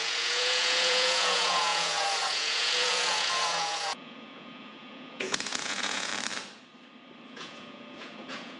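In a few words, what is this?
power tool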